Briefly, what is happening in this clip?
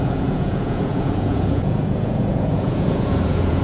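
Steady rumble and sizzle of chicken deep-frying in a large wok of bubbling oil over an LPG gas burner.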